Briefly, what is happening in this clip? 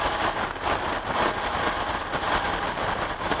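Cabin noise of a 1988 Porsche 911 at speed on a wet track: a steady hiss of tyre spray and rain on the car, with its air-cooled flat-six engine running underneath.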